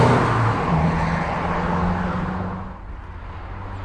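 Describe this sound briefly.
A car driving past.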